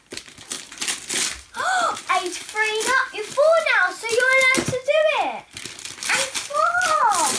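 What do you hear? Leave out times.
Gift wrapping paper being torn and crinkled by hand as a present is unwrapped, in a run of short rips and rustles.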